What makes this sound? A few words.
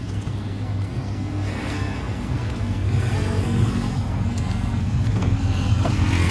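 truck engine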